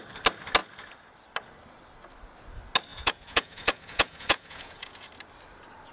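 Hammer striking a steel cat's paw nail puller, driving it into a wooden stud to dig under a nail head: a run of five sharp metal-on-metal blows, a single blow, then a run of six, about three a second, each with a short metallic ring.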